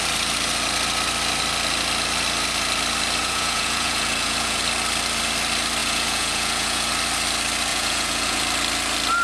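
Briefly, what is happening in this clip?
Portable sawmill's engine running steadily.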